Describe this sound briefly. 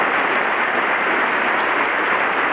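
Sustained applause from a large crowd, a steady, dense wash of clapping.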